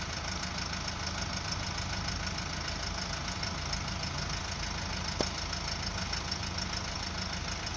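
A steady low mechanical drone, like a motor or engine running, with one short click about five seconds in.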